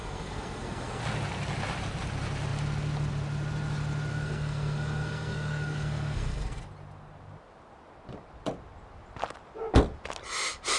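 Car engine running steadily as the car drives, then cutting off about six and a half seconds in. A few sharp clicks and a knock follow, like a car door opening and shutting.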